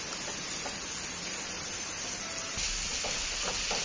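Chopped onions and tomatoes sizzling in oil in a frying pan while a wooden spatula stirs them. The sizzle grows a little louder about three seconds in, and a few light knocks of the spatula on the pan follow.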